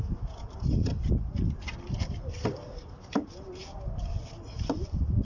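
Shovel scooping and scraping sand in repeated strokes, with two sharp knocks partway through and about four and a half seconds in.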